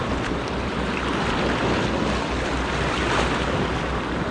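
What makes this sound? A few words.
ocean waves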